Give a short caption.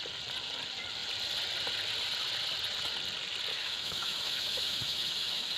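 Round eggplant slices frying in hot oil in a kadai: a loud, steady sizzle as they are turned with a metal spatula.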